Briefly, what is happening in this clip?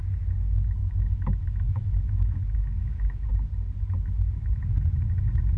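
Outboard motor running steadily, a deep, even rumble with wind and water noise over it.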